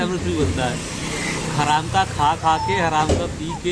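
Voices talking as a car passes on the street, its engine and tyre noise swelling and fading within the first two seconds.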